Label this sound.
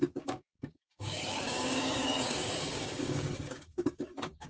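sewing machine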